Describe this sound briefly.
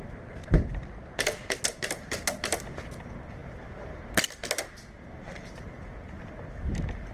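Airsoft guns firing in quick volleys of sharp cracks.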